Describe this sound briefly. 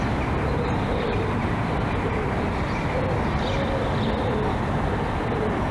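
City ambience: a steady hum of distant traffic, with a pigeon cooing in repeated phrases.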